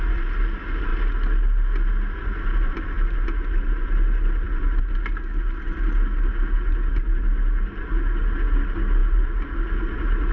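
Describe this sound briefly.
Open-wheel single-seater race car's engine running steadily, with heavy wind rumble on the onboard microphone as the car drives at track speed.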